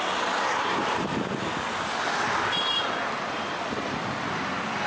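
Town street traffic: cars and motor scooters passing, a steady wash of engine and road noise, with a brief high-pitched beep about three seconds in.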